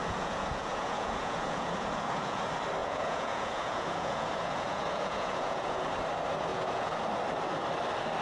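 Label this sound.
model train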